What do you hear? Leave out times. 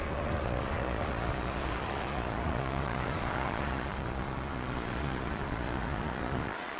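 Road traffic passing close by: a continuous wash of car and heavier vehicle noise with a low rumble, swelling and easing as vehicles go by.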